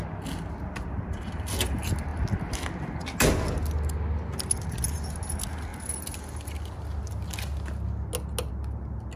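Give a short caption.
Car keys jangling on a key ring and clicking as a key is worked in and turned in the chrome driver's door lock cylinder of a 1970 Ford Mustang. The lock locks but will not unlock.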